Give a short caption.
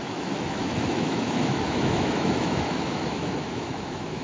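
Small sea waves washing in among the rocks of a rocky shore: a steady wash of surf that swells louder several times.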